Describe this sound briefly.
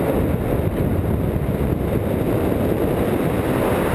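Wind rushing hard over the microphone of a camera mounted on a hang glider in flight: a loud, steady, low-pitched rush.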